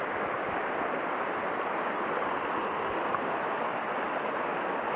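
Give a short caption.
River water rushing over rocks in a shallow riffle: a steady, unbroken noise.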